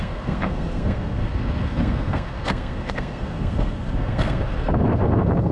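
Wind rumbling on the microphone during a bicycle ride, with scattered sharp clicks and rattles, growing louder and rougher near the end.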